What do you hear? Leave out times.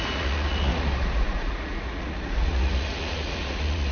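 City street ambience: road traffic with a low rumble and no speech.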